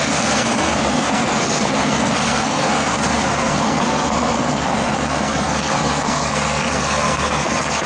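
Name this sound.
frying oil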